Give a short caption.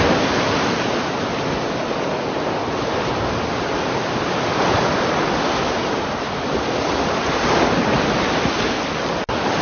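Ocean surf breaking and washing over shoreline rocks.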